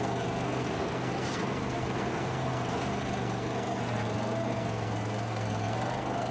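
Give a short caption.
Off-road vehicle's engine running steadily while driving, heard from inside the cab.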